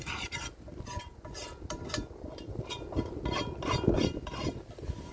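A rapid, irregular series of clinks and scrapes of hard objects, some with a short ring.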